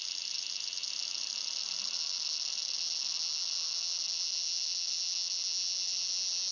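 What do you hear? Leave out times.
Cicadas singing loudly.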